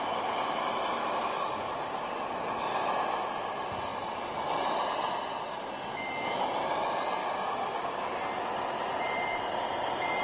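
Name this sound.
reversing alarm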